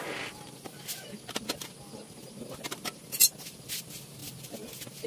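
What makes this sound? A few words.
knocking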